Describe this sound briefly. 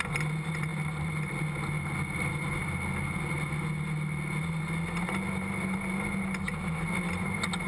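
Off-road dune buggy's engine running hard while driving over sand dunes, its pitch rising and falling repeatedly as the throttle changes.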